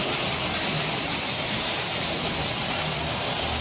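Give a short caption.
Heavy rain falling, a dense, steady hiss.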